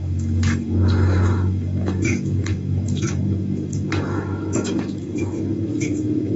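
Metal fork scraping and clinking on a plate while a person chews food, with one sharp clink a little over two seconds in.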